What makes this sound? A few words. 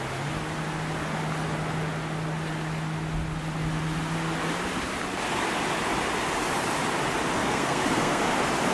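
ocean waves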